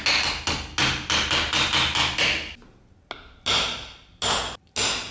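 Hammer striking a steel punch held on a wooden handle blank resting on an anvil: a run of about ten sharp blows, roughly three a second, then after a short pause about five more, spaced further apart.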